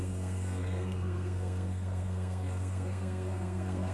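Small boat's motor running steadily as the boat moves along: a low, even drone that does not change.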